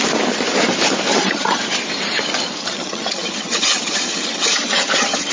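Rustling and crinkling of plastic wrapping and the fabric carry bag as a packed PVC inflatable boat is handled. Later come scattered light clicks and knocks as the boat's collapsible oars are taken out and handled.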